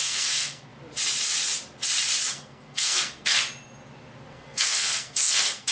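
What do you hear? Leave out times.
Pressurized spray hissing in about fifteen short bursts, like a blow gun or aerosol cleaner being worked over valve parts.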